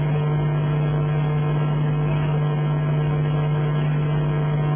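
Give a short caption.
Steady low electrical mains hum picked up by the recording setup.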